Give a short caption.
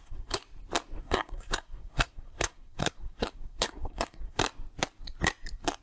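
Frozen ice being bitten and chewed close to the microphone.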